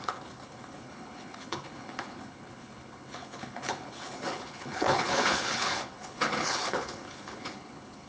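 Hand-sewing leather: a leather strap handled and wax linen thread pulled through the stitch holes, heard as scattered light clicks and rustles, with two louder drawn-out pulls about four and a half and six and a half seconds in.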